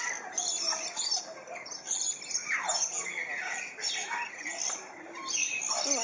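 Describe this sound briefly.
A flock of lorikeets screeching.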